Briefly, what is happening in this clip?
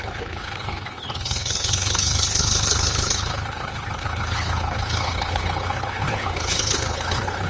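Mahindra Yuvo tractor's diesel engine running steadily as it pulls a loaded trailer of soil.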